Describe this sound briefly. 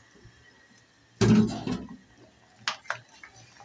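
Wooden spoon and bowl knocking and scraping against an aluminium cooking pot as ground spice paste is added to boiling vegetables.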